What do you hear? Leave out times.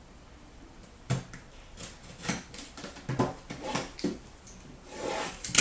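A cardboard hockey card box being opened and handled: scattered clicks, scrapes and rustles of card packaging.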